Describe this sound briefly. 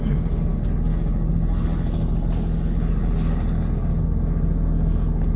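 Small helicopter hovering low as it comes in to land: a steady low drone of rotor and engine, heard from inside a car.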